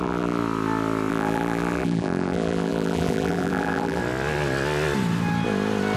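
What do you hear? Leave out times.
Dirt bike engine running with a fast, even firing pulse.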